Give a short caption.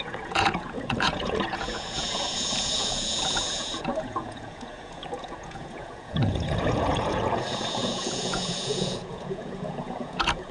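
Scuba diver breathing through a regulator underwater: a hiss on each inhalation.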